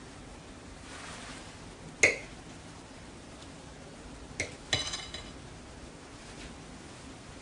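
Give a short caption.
Kitchen knife cutting soft butter on a ceramic plate, the blade clicking and clinking against the plate a few times.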